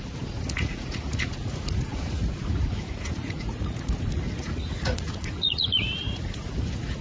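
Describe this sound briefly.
A small bird chirping.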